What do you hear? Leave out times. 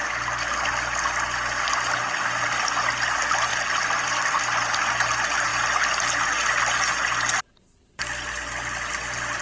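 Fast-flowing flash-flood water rushing strongly, a steady rushing hiss of current.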